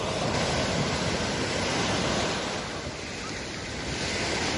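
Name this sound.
ocean waves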